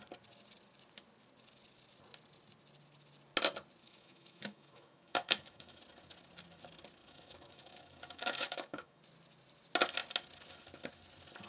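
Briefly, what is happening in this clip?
Small metal gearbox parts of a cordless drill clicking and clinking against a metal tray as they are scrubbed with a bristle brush in cleaning fluid. The clicks come irregularly, with light wet brushing between them.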